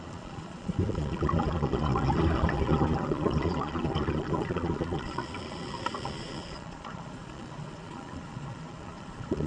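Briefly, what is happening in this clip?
Scuba diver's regulator breathing heard underwater.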